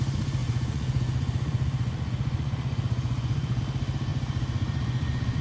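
Off-road vehicle engine idling steadily, a fast, even low putter with no revving.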